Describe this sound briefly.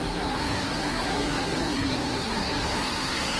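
Nissan VK56DE V8 engine running on an engine run stand.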